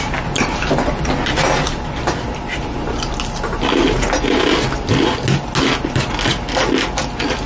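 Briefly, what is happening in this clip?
Close-up eating sounds.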